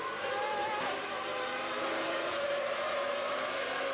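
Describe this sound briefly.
Formula One car's V10 engine (Williams FW19, Renault V10) heard from its onboard camera, running at high revs on a straight, its pitch rising and falling a little as the driver works the throttle.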